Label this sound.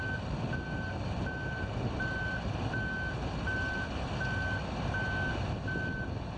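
alarm and engine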